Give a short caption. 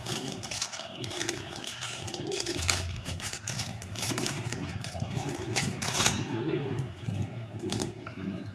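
Clear plastic packaging bag crinkling and rustling as it is handled and opened and cables are pulled out.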